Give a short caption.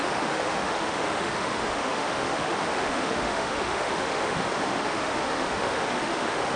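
Steady rushing of the Virgin River's flowing water.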